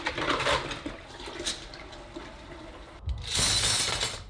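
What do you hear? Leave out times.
Dishes and cutlery being washed by hand in a kitchen sink: scattered clinks and knocks of crockery and utensils.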